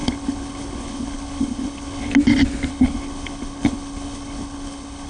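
A rose seed's hard shell cracks between the jaws of small cutting pliers with one sharp click about two seconds in, followed by a few smaller clicks as it splits. A faint steady hum runs underneath.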